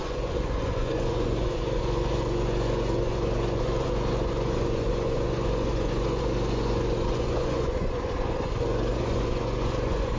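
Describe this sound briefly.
Mini bike's small engine running steadily under way.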